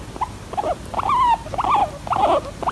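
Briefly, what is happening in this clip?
Guinea pigs wheeking.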